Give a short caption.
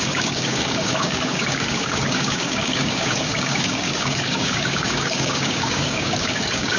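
Small stepped stone waterfall trickling and splashing steadily into a garden koi pond.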